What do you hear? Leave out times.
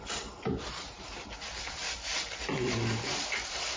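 Close-up eating sounds: chewing and mouth noises on a crispy chicken burger.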